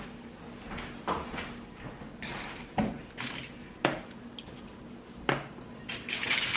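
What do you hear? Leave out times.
Kitchen handling sounds: a string of knocks and clicks of things and dishes set down on a counter, mixed with short rustling bursts.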